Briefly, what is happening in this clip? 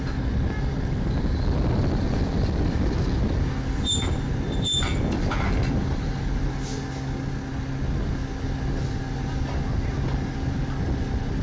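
Drilling rig machinery running with a loud, steady drone and a constant hum.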